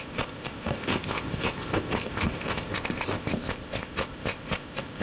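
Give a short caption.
Close-miked chewing of a mouthful of luchi (puffed fried bread) with ghugni pea curry.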